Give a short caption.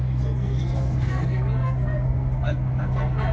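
Running noise heard inside a passenger train travelling at speed.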